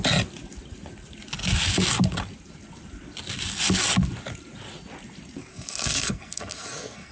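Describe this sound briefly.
A large kitchen knife slicing through a red onion on a wooden cutting board.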